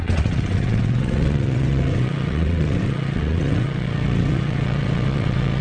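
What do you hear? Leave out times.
Gasoline engine of a red 7550 portable generator starting.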